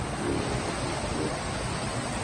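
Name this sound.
stream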